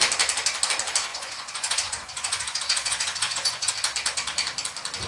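Rapid metallic clicking from a roller rocker arm and adjustable pushrod length checker being worked to feel for valvetrain play while the poly lock is snugged down on a small-block Chevy cylinder head. The clicking grows fainter and stops about four and a half seconds in as the play is taken up.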